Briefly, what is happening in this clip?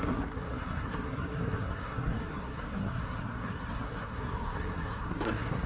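Enduro motorcycle engine running continuously on a gravel track, heard from the riding bike itself, with other dirt bikes running just ahead.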